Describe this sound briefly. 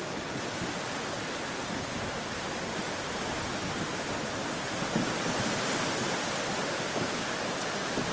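Steady loud roar of a flooded brook, fast muddy water churning over itself in standing waves.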